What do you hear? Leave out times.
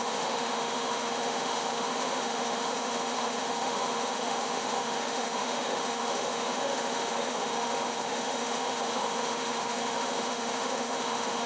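A 60 mm neutral-rake face mill on a light-duty milling machine taking a 2.5 mm deep facing cut across a steel block at 800 rpm: a steady machine hum with the cutter's cutting noise.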